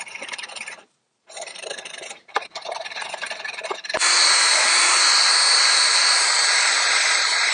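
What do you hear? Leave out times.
Rapid short scraping strokes of a hand tool on pecan wood.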